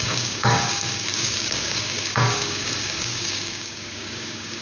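Onion, garlic and lemongrass sizzling in oil in a stainless steel wok while a spatula stirs them, with two sharp, briefly ringing knocks of the spatula against the pan. The stirring stops near the end, leaving a quieter sizzle.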